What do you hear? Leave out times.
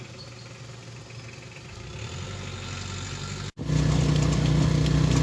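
Vehicle engine running, heard from inside the passenger cab, growing slowly louder.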